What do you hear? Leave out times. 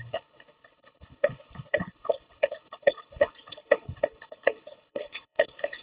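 Female northern cardinal pecking at and cracking seeds on a plastic feeder tray.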